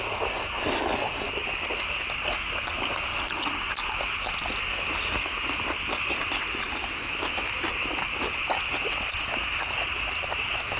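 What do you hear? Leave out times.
Several people eating stir-fried pork with kimchi: chewing, lip-smacking and many short clicks of mouths and chopsticks.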